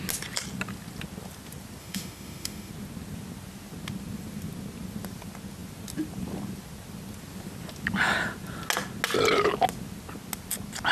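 Fire burning in a metal fire barrel, crackling with sharp, scattered pops. From about seven and a half seconds in come a few short, breathy noises from the man drinking.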